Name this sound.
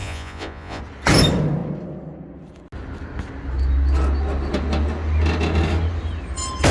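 door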